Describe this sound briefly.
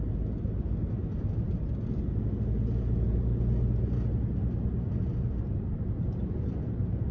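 Car driving along a road: steady engine and tyre rumble, with the engine hum swelling and easing a few times.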